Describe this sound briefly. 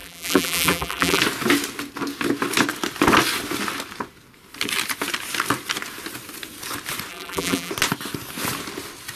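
Sheets of drawing paper and a sketchbook being handled.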